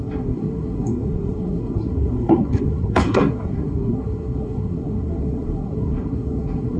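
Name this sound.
glassware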